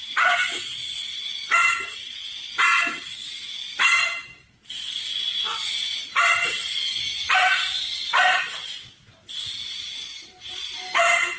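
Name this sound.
dog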